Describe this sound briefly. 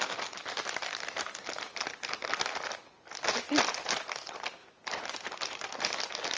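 Clear disposable plastic piping bag with whipped cream inside crinkling as it is handled and worked open by hand.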